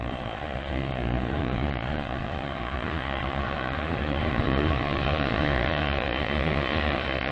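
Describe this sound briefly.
Boeing 777F's twin GE90-115B turbofan engines running at taxi power as the freighter rolls by.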